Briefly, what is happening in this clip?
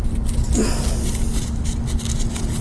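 Scattered scrapes and clicks of digging out a metal-detector target, over a steady low hum from the Minelab Manticore metal detector and a low rumble of wind on the microphone.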